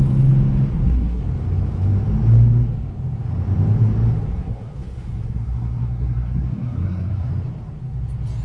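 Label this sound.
ferry engine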